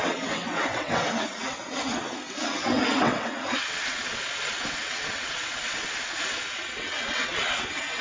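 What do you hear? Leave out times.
Automatic rotary polishing machine for stainless steel mugs and teapots running, its buffing wheel turning.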